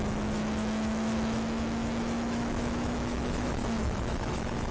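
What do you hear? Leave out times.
Race car engine running hard on a straight, heard from inside the car, loud over a dense rush of wind and road noise.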